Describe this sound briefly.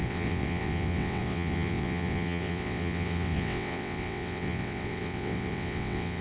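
Small gas turbine of a model jet (Evojet 90) running steadily while the jet stands still: a constant high whine over an uneven low rushing noise.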